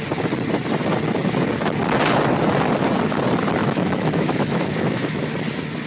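Motorboat engine running steadily at towing speed, mixed with the rush of wind on the microphone and water churning in the wake. A louder rush of noise comes about one and a half seconds in.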